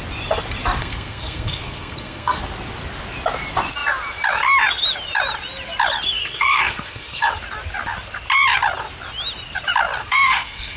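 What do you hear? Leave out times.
Red-crowned cranes calling.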